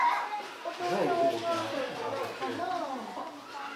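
Onlookers' voices: children talking and calling out, with a laugh just after the start and an adult speaking over them.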